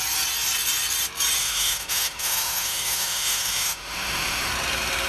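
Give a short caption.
Corded angle grinder cutting V-grooves into a granite stone.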